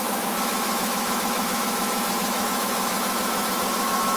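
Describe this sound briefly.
KBA Comet web offset press running at production speed: a loud, steady mechanical din with a couple of steady high whining tones over it.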